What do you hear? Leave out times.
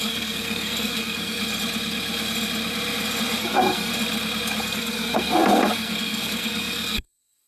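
Steady machine hum made of several fixed tones.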